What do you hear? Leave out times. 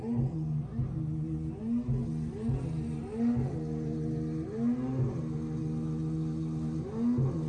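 A high-performance car engine runs at a steady fast idle and is revved in repeated short blips, each one rising and falling in pitch.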